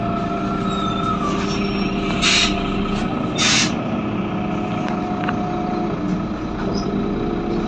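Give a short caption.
Heuliez GX 427 Euro 5 articulated bus heard from inside the passenger cabin, its engine running steadily.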